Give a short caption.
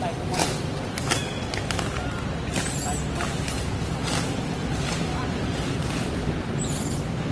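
Dry leaf litter crackling and rustling in many short snaps as macaques move and forage over it, with a few faint short squeaks, over a low steady background hum.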